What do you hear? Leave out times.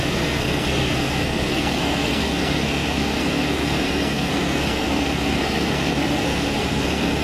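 Several hand-held pneumatic jackhammer rock drills hammering at once into the rock of a tunnel face, drilling blast holes; a loud, steady, rapid rattle that never pauses.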